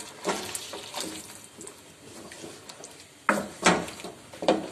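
Wooden spatula stirring chicken and yogurt in a steel karahi: soft, faint stirring at first, then a few sharp knocks and scrapes of the spatula against the pan near the end.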